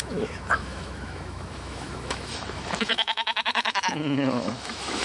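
Goat bleating close up: one loud, quavering bleat about three seconds in, then another starting right at the end.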